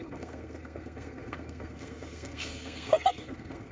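Sugarcane stalks rustling and knocking against each other as bundles are dragged off a trolley, over a steady low engine hum.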